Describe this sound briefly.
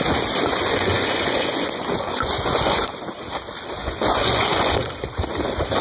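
Bicycle riding along an overgrown dirt trail: tyres crunching over dry grass and litter while palmetto fronds and tall grass brush and swish against the bike, with a few sharp clicks and rattles. The noise comes and goes in loudness, easing off briefly a few times.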